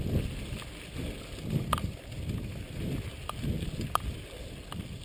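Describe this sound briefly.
Mountain bike ridden on a dirt singletrack: wind rushing over the camera's microphone, with tyres rolling on the dirt and the bike rattling in sharp clicks over bumps.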